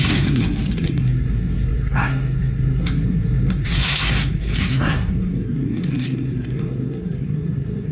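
Distant lawnmower engines running as a steady low hum. Over it come a few short scrapes and clicks of hands and a knife working the clay figure, the loudest about three and a half seconds in.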